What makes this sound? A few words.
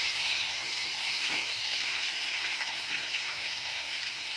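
frying food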